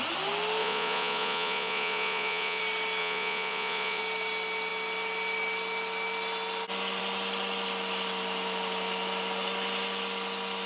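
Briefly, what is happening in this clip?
Electric belt sander running steadily.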